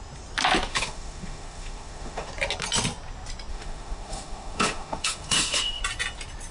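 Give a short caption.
Camp kitchen gear being handled and set down on a picnic table: scattered clinks and knocks of dishes and utensils.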